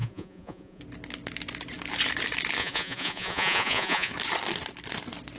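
Crinkling of a foil trading-card pack wrapper, loudest from about one and a half to four and a half seconds in, after a few light clicks of cards being handled.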